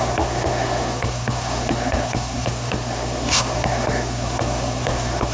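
A stylus tapping and ticking on an iPad's glass screen while an equation is handwritten: irregular sharp ticks, a few a second, over a faint steady hum.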